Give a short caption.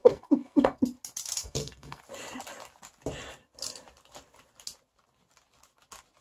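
Crinkling and rustling of a foil-and-plastic packet being cut open with a snap-off utility knife and unwrapped by hand, in scattered bursts with small clicks and taps.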